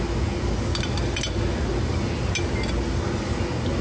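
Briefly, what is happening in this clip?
Metal serving tongs clinking against a stainless steel buffet pan and a plate while noodles are served.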